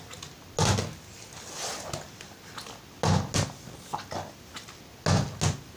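Plastic bottle tossed in bottle flips, landing on a wood-effect floor and falling over: one thud about half a second in, then two quick knocks in the middle and two more near the end.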